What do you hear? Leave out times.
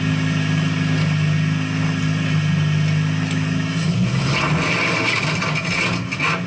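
Rally car's engine idling steadily, heard from inside the cabin.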